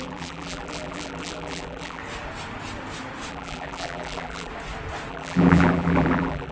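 Trigger spray bottle squirting in quick repeated pumps, about three or four hissing squirts a second, stopping near the end. A loud sound of about a second from something else breaks in just before the squirting stops.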